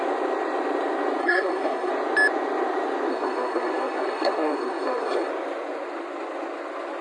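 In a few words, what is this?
truck engine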